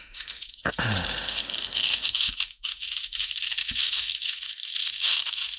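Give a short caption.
Plastic trading-card pack wrapper being torn open and crinkled in the hands, a dense uneven crackling with short pauses.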